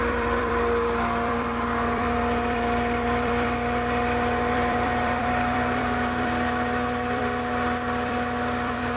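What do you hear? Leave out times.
Commercial chili and spice pulveriser (hammer-mill grinder with cyclone blower) running steadily: a constant mechanical drone with a few fixed tones and no change in speed.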